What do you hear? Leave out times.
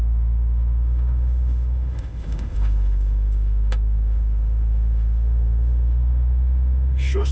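Inside the cab of a Scania S500 truck on the move: a loud, steady low rumble of engine and tyres on a wet road, dipping briefly in level several times.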